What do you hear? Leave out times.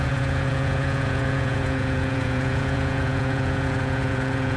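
2006 Polaris Fusion 600 snowmobile's two-stroke twin engine running at a steady speed while riding.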